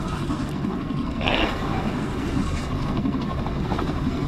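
Wind rumbling on the microphone and choppy water against a fishing kayak's hull, with a short hiss-like rasp a little under one and a half seconds in.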